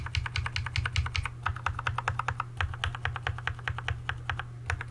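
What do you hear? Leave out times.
Typing on an Archon AK87 mechanical keyboard with Tealios V2 linear switches lubed with Christo 129 and Leopold keycaps: rapid keystrokes in several runs.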